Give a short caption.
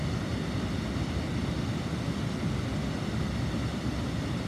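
Water pouring over a wide, shallow river weir: a steady, low rushing sound that does not let up.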